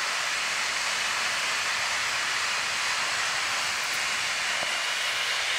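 Steady, even rushing noise with no distinct events and no change in level.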